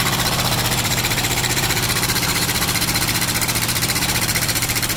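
Diesel engine swapped into a Sears Suburban garden tractor running steadily with an even, rapid pulse, warming up soon after its first start.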